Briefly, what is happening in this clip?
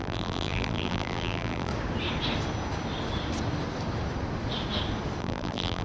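Small birds chirping, short high calls repeating irregularly over the steady hum of city street noise.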